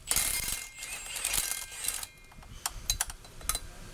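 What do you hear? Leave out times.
Scattered metallic clinks and clicks of hand tools, a wrench and socket working the 18 mm bolts that join the driveshaft to the flex disc (guibo), with a few short rushing sounds.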